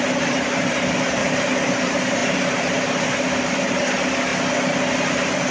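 Stone-crushing plant machinery running: crushers and conveyors make a steady, loud mechanical noise with a constant low hum and a grinding rattle.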